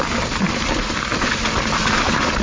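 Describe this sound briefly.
Mountain bike riding down a wet dirt singletrack: tyres rolling over the dirt and the bike rattling, with frequent sharp knocks over bumps, over a steady rushing noise.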